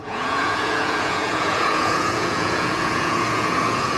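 Hand-held hair dryer switched on just after the start. Its motor spins up within half a second, then runs steadily: a rush of air with a steady whine, blowing on wet hair.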